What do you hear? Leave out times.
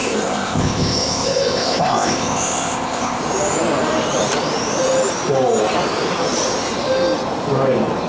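Electric 1/10 scale touring cars with 17.5-turn brushless motors racing around the track: a high motor whine that repeatedly rises and falls as the cars accelerate and brake through the corners. People talk in the background.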